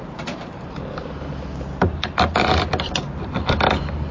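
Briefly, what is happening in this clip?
Hand tools clinking and knocking on the metal parts of an anchor windlass as it is taken apart.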